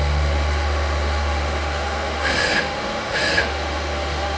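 Stepper motor driving the Z axis of a 6090 CNC router in jog mode under Mach3, a steady low drone, with two short high sweeping sounds near the middle.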